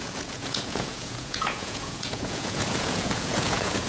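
Pages of a paperback book being leafed through by hand: a few short, faint paper ticks.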